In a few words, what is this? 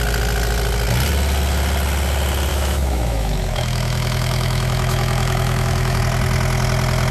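excavator engine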